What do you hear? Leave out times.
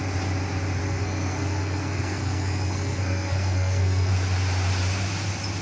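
Komatsu crawler excavator's diesel engine running steadily.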